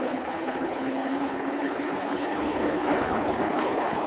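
Keihan 2600-series electric train heard from inside the passenger car as it gathers speed. The traction motor and gear whine rises in pitch over the rush of wheels on rail. About three seconds in, the whine fades and a louder, even rumble of the running gear takes over.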